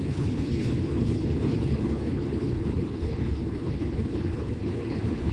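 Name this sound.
train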